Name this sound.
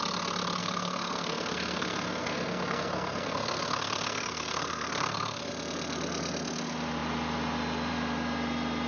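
tractor engine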